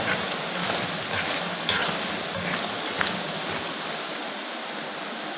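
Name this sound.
deep frying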